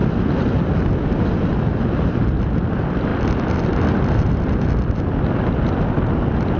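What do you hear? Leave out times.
Steady rush of air over the onboard camera's microphone as an RC V-tail glider flies.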